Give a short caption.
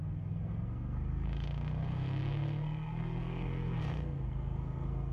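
GMC Denali's 6.0-litre V8, heard from inside the cab, pulling hard under acceleration.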